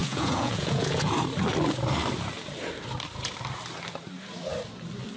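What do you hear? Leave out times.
Lions and Cape buffalo in a fight.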